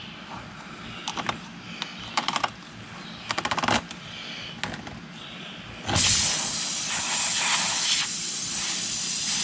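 Tire-repair reamer rasping in and out of a puncture in a tire tread, with scraping clicks as it works through the rubber and cords. About five and a half seconds in, a sharp knock, then a steady hiss of air escaping from the tire through the opened hole.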